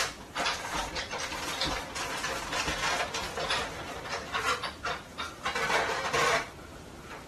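Irregular clicking and rustling as card stock is run through a manual die-cutting machine with its cutting plates and die handled.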